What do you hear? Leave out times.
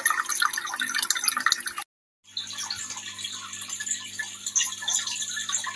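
Aquarium water bubbling and fizzing as a stream of air bubbles rises from an air-driven sponge filter, with a low steady hum underneath.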